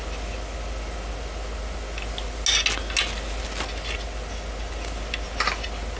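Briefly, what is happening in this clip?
A small steel open-end wrench clinks against the eccentric nuts and the metal carriage plate while the V-slot roller wheels on a Creality Ender 3's bed carriage are adjusted to take up play. A handful of sharp metallic clicks come at irregular intervals.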